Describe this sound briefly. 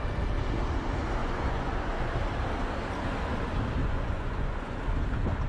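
Steady low rumble of urban vehicle traffic, without pauses or distinct events.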